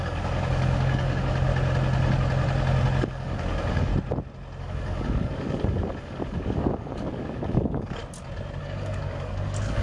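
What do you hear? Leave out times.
A 1999 Ford F550's 7.3-litre V8 diesel engine running, with its speed shifting up and down a few times.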